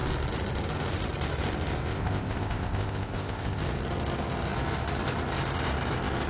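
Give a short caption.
Starship SN9's three Raptor rocket engines firing during ascent, heard as a loud, steady rumble with fine crackling throughout.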